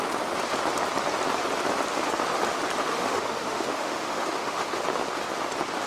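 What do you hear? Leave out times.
Heavy, steady rain heard from inside a canvas tent.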